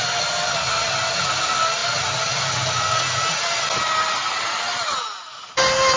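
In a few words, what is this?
chainsaw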